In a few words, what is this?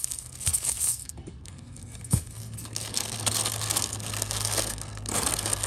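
aluminium foil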